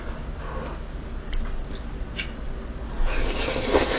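Eating jjajangmyeon: a few faint clicks of chopsticks against the bowl, then a loud slurp of noodles lasting about a second near the end.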